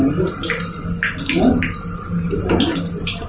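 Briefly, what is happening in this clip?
Besan vadas (gram-flour fritters) deep-frying in hot oil in a frying pan: a steady bubbling sizzle.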